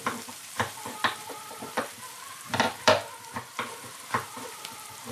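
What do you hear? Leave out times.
Eggplant pieces deep-frying in hot oil.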